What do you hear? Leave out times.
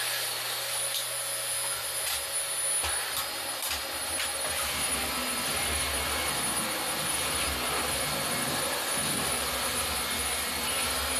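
A 2008 Dyson DC25 Animal ball upright vacuum cleaner runs steadily with a thin high whine, with occasional clicks and knocks as it is pushed over the floor and rug.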